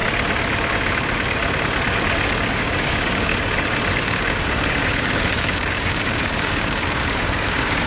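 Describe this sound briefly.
Vintage tractor engines running steadily under load as they pull ploughs.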